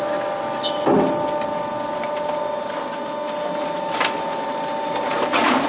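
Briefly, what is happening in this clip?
Trash compactor pressing plastic waste: the motor runs with a steady hum while the plastic cracks and crackles under the press.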